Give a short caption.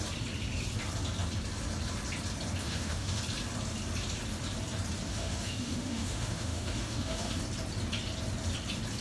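Tap water running steadily into a sink, rinsing a new Keurig water filter cartridge before it is fitted.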